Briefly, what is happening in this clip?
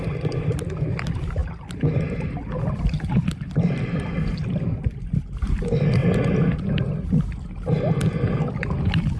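Water noise picked up by a camera held underwater: a heavy, muffled low rumble with repeated swishing surges as it moves through the water.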